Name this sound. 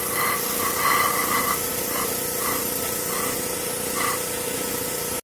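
machine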